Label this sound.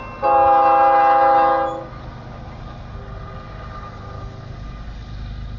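train horn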